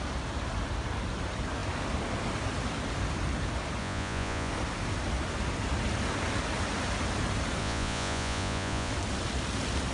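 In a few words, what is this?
rushing water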